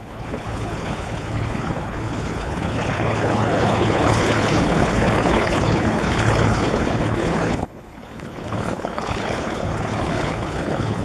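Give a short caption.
AgustaWestland A109S Grand helicopter flying away: a steady rotor and turbine drone with a low hum, growing fainter as it recedes.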